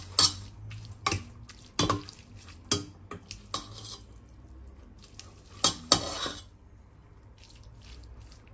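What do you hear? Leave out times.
A plastic pasta server knocking and scraping against a stainless steel pot as cooked spaghetti is tossed to coat it in olive oil. It goes in irregular clicks and clacks with short pauses between bouts.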